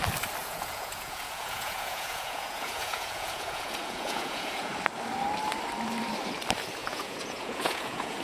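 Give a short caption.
Shallow river water running over stones, with scattered splashes and sharp knocks from cattle hooves wading through the water and stepping on rocks.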